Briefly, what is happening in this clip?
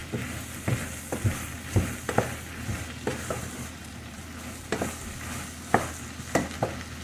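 Chopped pork cracklings frying with tomato and onion in a stainless steel pot, a steady sizzle. A wooden spoon stirs them, scraping and knocking against the pot in irregular clicks.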